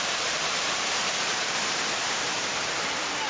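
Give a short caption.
After a few footsteps on a dirt trail.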